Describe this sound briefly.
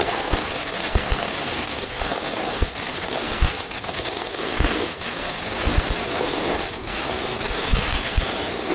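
MIG welding arc on aluminium, from a Tenya Smartmig 265 inverter welder with argon shielding gas.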